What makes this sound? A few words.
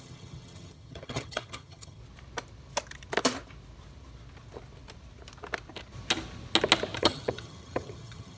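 fuel regulator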